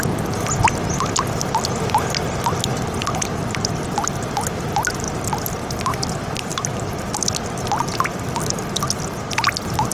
Royal National Park, NSW, Australia - Water drops near the edge of a coastal cliff
Recorded with an Olympus LS-5.
Royal National Park NSW, Australia, 5 July